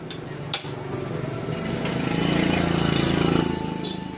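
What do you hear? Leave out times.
Metal clicks and clinks from hand work on a Yamaha Yaz motorcycle's clutch with the side cover off, as the slipping clutch is taken apart.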